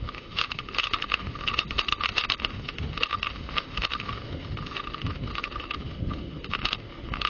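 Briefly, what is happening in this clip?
Mountain bike rolling down a dirt singletrack.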